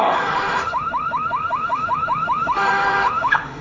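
Car alarm going off after the car is kicked. It cycles through its tones: a fast stepped warble, then a run of quick rising whoops about five a second, then the stepped warble again, stopping just before the end.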